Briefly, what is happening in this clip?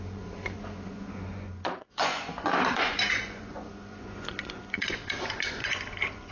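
Metal hand tools clinking and a socket ratchet clicking in short runs as a camshaft gear bolt and gear puller are worked on a bare engine.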